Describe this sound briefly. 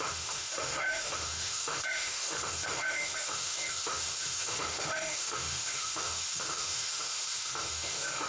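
Steel ladle scraping and clinking against a metal pot, over and over, while onions, chillies, curry leaves and peanuts sizzle in hot oil with a steady hiss.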